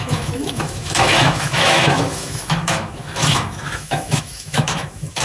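Metal tongs scraping and knocking in the firebox of a wood-and-coal room-heating stove as a newly lit fire is stoked, over a low steady hum.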